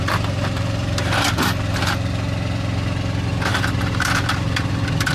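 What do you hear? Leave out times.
Vehicle engine idling with a steady low hum.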